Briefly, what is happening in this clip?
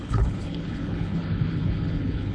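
Batter being mixed in a large plastic bowl with a spatula, with scattered clicks and several sharp knocks of utensils and containers being handled, over a steady low hum.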